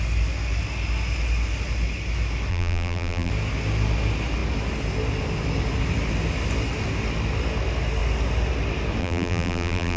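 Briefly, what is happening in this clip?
Single-engine floatplane's propeller engine running on final approach, growing slowly louder as it descends toward the water to land, over a steady low rumble.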